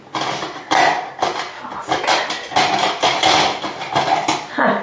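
Makeup products and packaging being handled and rummaged through: a quick, irregular run of clicks, rattles and rustles, with a sharp knock about half a second in.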